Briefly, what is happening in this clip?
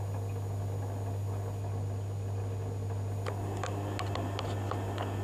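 Zanussi FJ1093 Jetsystem front-loading washing machine in the wash stage of a cotton cycle.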